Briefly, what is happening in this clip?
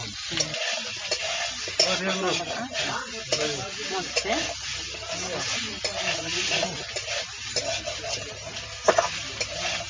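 Pieces of kuchia swamp eel sizzling as they fry in oil in a metal kadai, stirred with a metal spatula that scrapes and clicks sharply against the pan.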